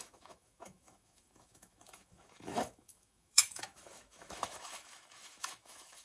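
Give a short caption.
Scissors cutting into a white Dolce & Gabbana handbag, with rustling and crinkling as the bag and its satin lining are handled and pulled apart. Scattered light clicks throughout.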